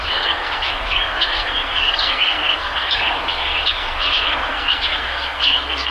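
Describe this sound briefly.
Dense, steady chatter of many short, high-pitched bird calls, typical of a great cormorant nesting colony with nestlings calling.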